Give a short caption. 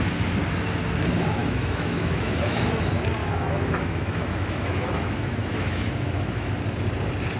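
Steady drone of a ship's engine mixed with wind on the microphone and sea noise.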